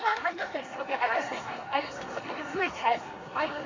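Several people's voices talking and calling over one another, indistinct chatter with no clear words.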